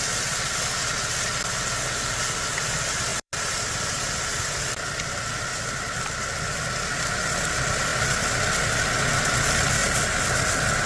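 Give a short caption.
Pork belly and vegetables sizzling on a hot round griddle pan, a steady frying hiss.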